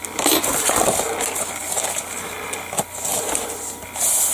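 Clear plastic bag crinkling and crackling as a decal sheet is slid out of it. There are scattered sharp crackles, the loudest about half a second in, and a rustling hiss near the end.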